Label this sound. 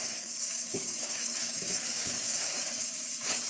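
water tap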